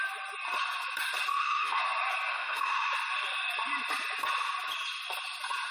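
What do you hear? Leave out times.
Pickleball paddles hitting plastic balls on several courts at once: irregular sharp pops, echoing in a large indoor hall, over background chatter of voices.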